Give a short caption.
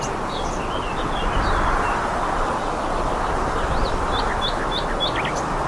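Open-country ambience.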